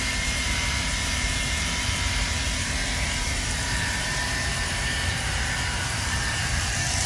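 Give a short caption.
Electric hair clippers running with a steady buzz, cutting the hair short on the back of the head to clear the donor area.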